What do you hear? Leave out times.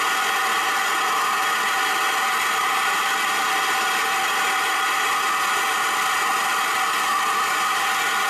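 Handheld plumbing gas torch burning steadily, its flame held on a copper pipe cap while it is sweated shut with solder.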